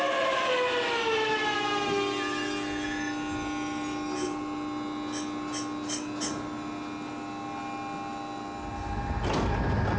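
E531 series electric train's motor whine falling in pitch as it brakes into the platform, settling into steady tones as it stops, with a few short high ticks. A sharp burst of noise about nine and a half seconds in, followed by a low rumble.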